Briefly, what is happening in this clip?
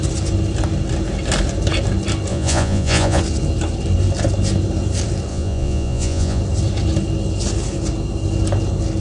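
Block of cheese being grated on a stainless steel box grater standing on a ceramic plate: a steady scraping with scattered small clicks.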